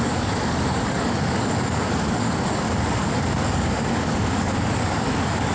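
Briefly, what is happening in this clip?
Steady rushing of a fast mountain river.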